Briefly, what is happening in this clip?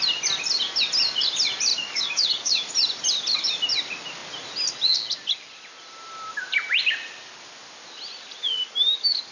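Small songbirds singing and chirping in quick trills and twitters, phrase after phrase.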